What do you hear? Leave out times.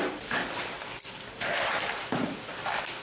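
Bare hands mixing and squeezing a crumbly tapioca-starch, milk and egg dough in a plastic bowl.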